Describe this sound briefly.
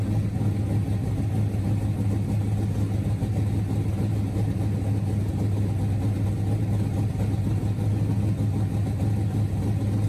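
1966 Chevelle station wagon's big-block Chevy V8 idling loud and steady.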